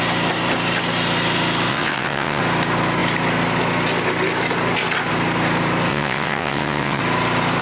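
Pressure-washer-driven mud sucker drawing sludge, sand and gravel from a bucket up its suction tube: a steady pressure washer hum under a loud rush of water, with a constant crackle of stones rattling through the pipe. A couple of bigger stones are catching in it and slowing the suction.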